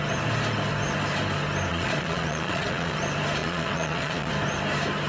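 Heidelberg GTO 52 single-colour offset printing press running: a steady mechanical hum and clatter with a light tick repeating about twice a second as the press cycles.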